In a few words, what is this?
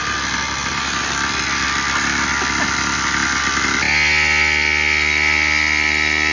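two-stroke engine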